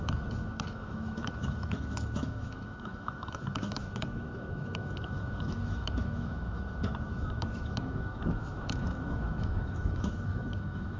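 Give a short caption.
Wind buffeting the microphone at an outdoor archery shooting line, with scattered sharp clicks and snaps at irregular intervals and a faint steady high tone.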